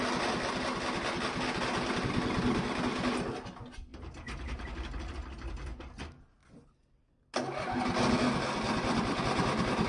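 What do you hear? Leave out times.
John Deere L120 riding mower engine cranked with the key and running, in two long goes.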